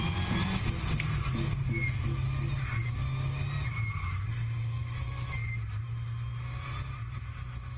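Mitsubishi Lancer Evolution X rally car's turbocharged four-cylinder engine running at speed, with pitch rising through the revs; the sound fades out gradually over the last few seconds.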